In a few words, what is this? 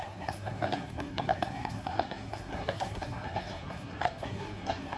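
horse hooves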